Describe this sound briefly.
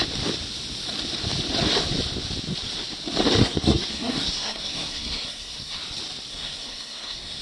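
Edges scraping and hissing over snow while descending a steep mogul run, with wind noise on the microphone.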